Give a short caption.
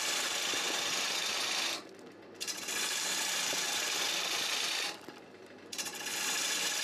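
Gouge cutting the face of an oak blank spinning on a wood lathe.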